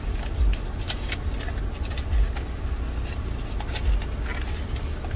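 Steady low rumble of a car idling, heard inside the cabin, with a few faint clicks.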